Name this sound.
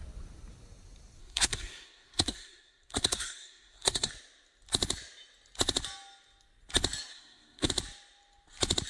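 submachine gun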